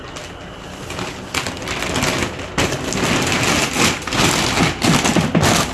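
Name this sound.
plastic bag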